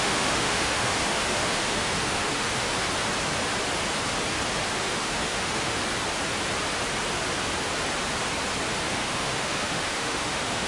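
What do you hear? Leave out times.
Loud, even static hiss from a blank, unrecorded stretch of videotape played back.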